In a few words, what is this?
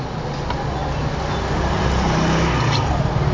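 traffic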